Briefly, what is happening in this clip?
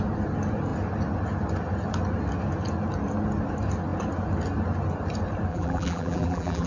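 Eating by hand: faint scattered clicks and crackles of fingers picking at fried dried fish and rice.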